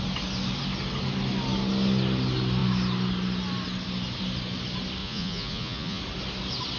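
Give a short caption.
Street traffic at a city junction.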